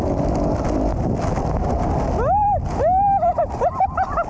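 Dirt bike engine running with wind and rain rush on a helmet-mounted microphone while riding in heavy rain. From about two seconds in, several short pitched sounds rise and fall in quick succession.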